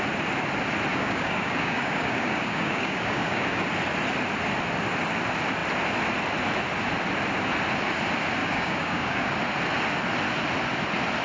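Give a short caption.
Swollen river in flood rushing over rock ledges in small falls and rapids.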